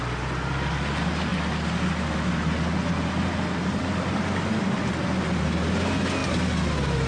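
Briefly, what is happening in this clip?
Rushing stream water over a UAZ Patriot's engine running.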